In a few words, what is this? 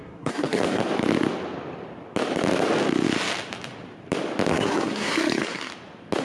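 firework cake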